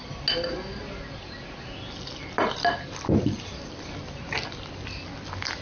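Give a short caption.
Hand squeezing and mixing flour, margarine and water into a dough in a glass bowl: soft squishing with scattered knocks and clinks against the bowl.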